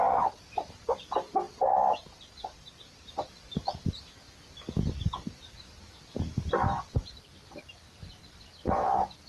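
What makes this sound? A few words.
chicken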